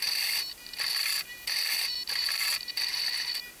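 Cyclic servos of a 450-size RC helicopter driving the swashplate through elevator (fore-aft) tilts: about five short bursts of a high electric whine, one for each stick movement.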